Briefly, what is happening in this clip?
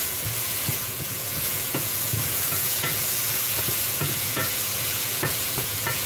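Broccoli and potatoes sizzling in hot oil in a stainless steel pan while a wooden spatula stirs them, with irregular knocks and scrapes of the spatula against the pan.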